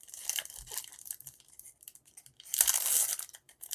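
Foil Pokémon card booster pack crinkling in the hands, then torn open with a louder ripping burst about three seconds in.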